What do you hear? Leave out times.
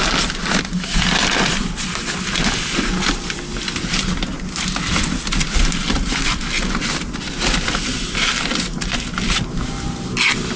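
Irregular rustling and crinkling handling noises with many scattered short clicks.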